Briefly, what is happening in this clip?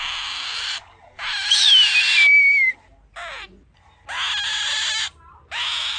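Eagle calling.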